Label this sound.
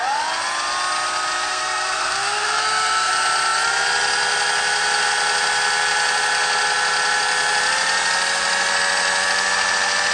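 drill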